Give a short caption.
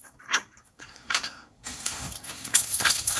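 A few scattered light knocks.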